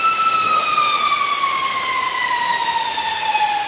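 A siren holding one steady high tone, then slowly winding down in pitch from about half a second in, over a steady hiss of rain.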